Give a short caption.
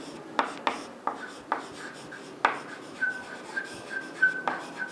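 Chalk writing on a chalkboard: irregular quick taps and scratchy strokes as letters are written.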